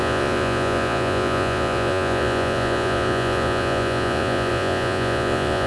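Gas furnace's draft inducer motor running during the start-up sequence, a steady hum over an even hiss, while the igniter glows and the burners have not yet lit.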